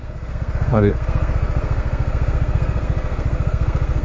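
Single-cylinder engine of a TVS Apache RR 310 motorcycle running at low revs with a steady, even beat as the bike rolls slowly.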